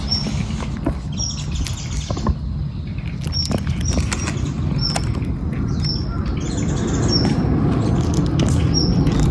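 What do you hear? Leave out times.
Cats eating from a bowl, with soft clicks of chewing and of the bowl.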